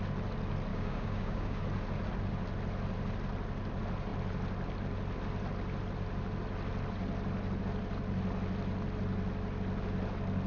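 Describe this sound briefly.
Boat engine running steadily under way, with the propeller wash churning and splashing behind the stern.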